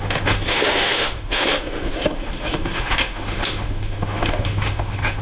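Close-miked eating of noodles: a long slurp about half a second in, then chewing with many small wet mouth clicks. A steady low hum runs underneath.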